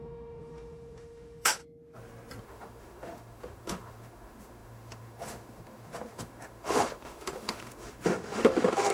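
A held ringing tone fades out and is cut off by a sharp click about one and a half seconds in. Kitchen handling noises follow as cereal boxes are taken from a wooden cupboard, with scattered knocks. Near the end, dry cereal pours from a box into a bowl, the loudest sound.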